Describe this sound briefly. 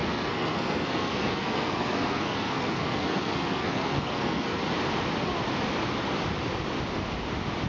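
Whitewater rapids rushing through a boulder-choked river channel: a steady, even rush of churning water.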